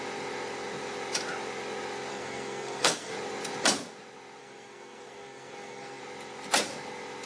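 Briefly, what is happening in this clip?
A motor or engine running steadily.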